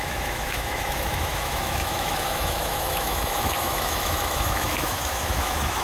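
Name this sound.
van engine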